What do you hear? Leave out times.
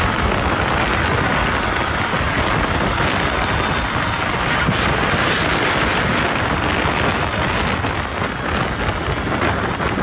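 Wind rushing over the microphone of a rider on a moving motorbike, with a steady low rumble underneath.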